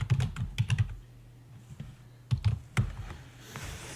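Computer keyboard typing: a quick run of keystrokes for about a second, a pause, then a few more keystrokes about two and a half to three seconds in as a shell command is finished and entered.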